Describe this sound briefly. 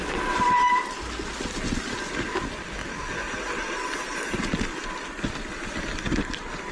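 Bicycle rattling and bumping down a steep, rain-washed dirt and stone track.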